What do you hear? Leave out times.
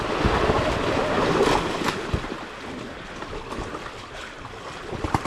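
Sur Ron Ultra Bee electric dirt bike's motor whining as it rides a rough trail, the pitch rising and falling with the throttle.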